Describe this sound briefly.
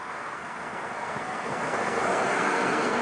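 ChS8 electric locomotive and its passenger coaches passing at speed: the noise builds as the locomotive comes up.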